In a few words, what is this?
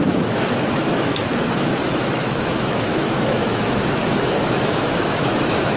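rain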